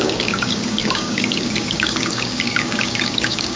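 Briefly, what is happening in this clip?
Ceramic cat drinking fountain running: water streams from its central spout into the glazed bowl, a steady trickle with many small splashes.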